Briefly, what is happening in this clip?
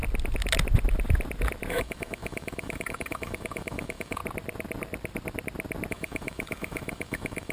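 Underwater sound picked up by a camera inside its waterproof housing.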